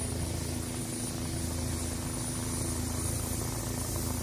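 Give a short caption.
OH-58D Kiowa Warrior scout helicopters running: a steady low rotor beat with a constant turbine hum, as one comes in to land.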